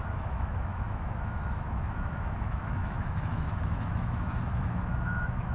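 Steady wind rumbling on the microphone. From about a second in, a vehicle's reversing alarm beeps faintly and repeatedly.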